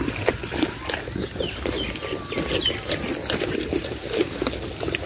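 Goats grazing, biting off and chewing grass in a run of irregular soft crunches and clicks.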